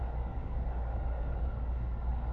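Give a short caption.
Running noise inside a JR Joban Line electric local train in motion: a steady low rumble of wheels on rail with a faint steady hum on top.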